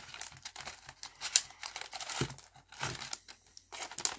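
Crinkling of a cookie pack's foil wrapper and plastic tray as fingers dig through the rows of sandwich cookies, in irregular rustles with a soft knock about halfway.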